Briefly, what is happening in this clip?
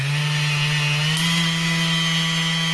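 Small variable-speed palm sander running in the air with no load.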